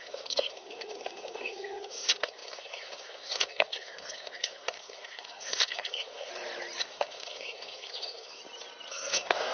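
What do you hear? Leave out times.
Scattered sharp clicks and rustling from work on a metal patio sofa frame: nylon webbing straps being pulled tight and a cordless drill being handled as the straps are screwed back in place.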